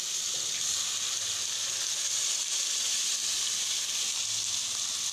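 Hot oil with onion, ginger and garlic sizzling steadily in a cooking pot as rice is tipped in from a bowl.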